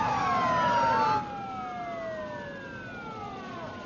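Several emergency vehicle sirens wailing at once, their overlapping tones sliding down in pitch. Loud for about the first second and a half, then quieter.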